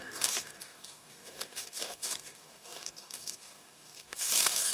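Pocket-knife blade cutting through the crust of a bread bun baked on birch bark: scattered soft crackles and crunches as the crust breaks and the bark crinkles, with a louder rustle near the end.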